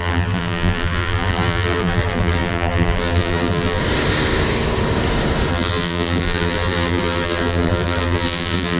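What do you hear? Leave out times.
A small engine drones steadily at an even speed.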